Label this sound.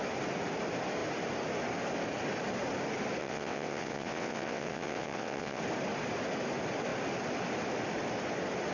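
rushing water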